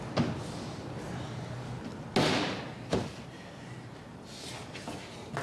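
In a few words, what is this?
door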